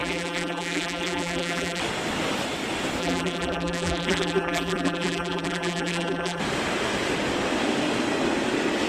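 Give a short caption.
Steel wheels of a long freight train's open-top wagons rolling past on the rails: a steady, unbroken rolling and rattling noise.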